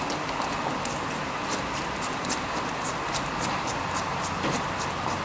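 A scatter of faint small ticks and scrapes as a 90-degree mirror tip is screwed onto the fine thread of a borescope camera head.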